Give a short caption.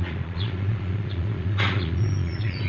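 A steady low hum runs throughout.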